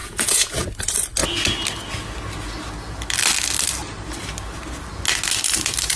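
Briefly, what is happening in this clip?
Slime squeezed and pulled apart by hand, giving quick runs of sticky crackles and pops.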